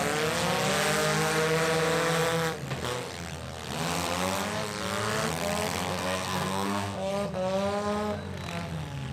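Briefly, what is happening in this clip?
Engines of several demolition derby cars revving up and down again and again as they drive and ram each other on a dirt track, with a couple of sudden knocks of impact.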